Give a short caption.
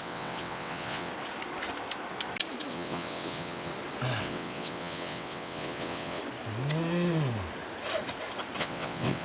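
A steady high insect drone over the even rush of a forest stream, with scattered small clicks and a few short hummed voice sounds that rise and fall in pitch.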